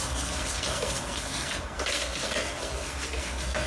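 Spoon stirring a stiff mix of flour, salt, water and oil in a plastic bowl: faint scraping with a few light knocks, the clearest about two seconds in.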